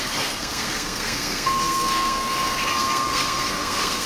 selva, carrer de noblesa, thunderstorm, rain & wind chimes
thunderstorm in the evening, the wind and the rain play with two wind chimes
soundmap international: social ambiences/ listen to the people in & outdoor topographic field recordings